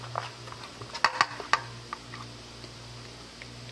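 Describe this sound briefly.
Hands kneading pieces of pork in marinade in a metal pan: squishing, with scattered sharp clicks and knocks against the pan, over a steady low hum.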